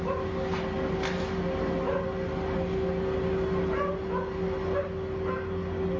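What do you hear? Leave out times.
Gondola station drive machinery running with a steady hum and a constant mid-pitched tone under it, with a few faint clicks over the top.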